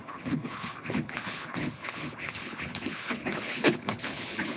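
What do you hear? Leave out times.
Blue foam window cover being handled and pressed by hand into a cabin window recess.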